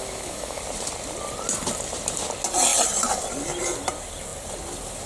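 Fried wheat-flour biscuits sizzling steadily in hot oil in a metal bowl. A perforated steel skimmer clinks and scrapes against the bowl as the browned biscuits are lifted out into a steel colander: a few sharp clinks, then a louder scrape about two and a half seconds in.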